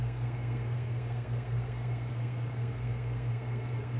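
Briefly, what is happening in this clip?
A steady low machine hum with an even hiss over it, like a small fan or other equipment running.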